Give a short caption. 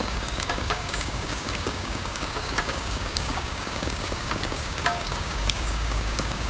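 Steady rain falling.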